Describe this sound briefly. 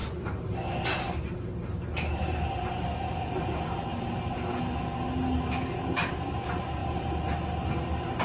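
LG front-load washing machine drum tumbling a load of clothes: a steady motor hum and rumble with irregular clicks and knocks as the clothes and their fasteners fall against the drum.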